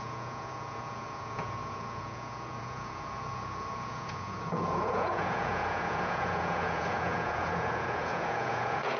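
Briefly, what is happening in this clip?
Graziano SAG 20 centre lathe running: a steady motor hum with a few clicks of the headstock levers.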